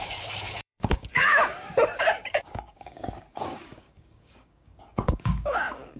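Steady hiss of a lawn sprinkler's water jet, cut off about half a second in; then sharp knocks and thumps with excited vocal sounds, a burst around one and a half seconds in and another just before the end, which stops abruptly.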